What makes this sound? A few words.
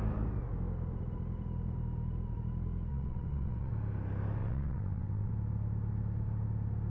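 motorcycle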